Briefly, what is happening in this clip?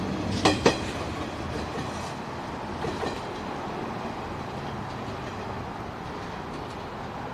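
Electric multiple-unit train passing close by, its wheels clicking over the rail joints in quick pairs as each bogie goes over, over a steady rumble.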